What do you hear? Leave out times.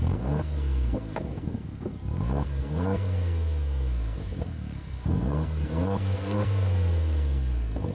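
Vauxhall Corsa VXR Nurburgring's turbocharged four-cylinder engine blipped again and again through a 2.5-inch non-resonated stainless cat-back sports exhaust with sports cat. The pitch rises and falls quickly with each rev.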